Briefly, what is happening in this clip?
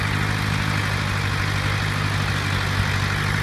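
Tractor engine running steadily close by at low revs.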